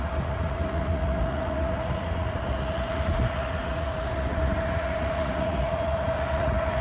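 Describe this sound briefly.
Jet airliner engine noise.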